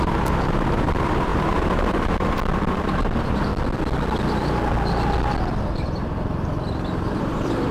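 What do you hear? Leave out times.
Go-kart engine running hard, its pitch climbing under acceleration and falling away when the throttle is lifted for corners.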